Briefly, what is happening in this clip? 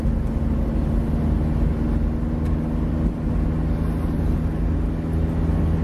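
Car engine and road noise heard from inside a moving car.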